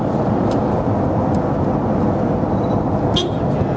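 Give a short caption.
Steady rumble of a car driving along a road, engine and tyre noise with a couple of light clicks.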